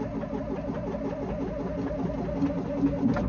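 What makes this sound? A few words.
tractor engine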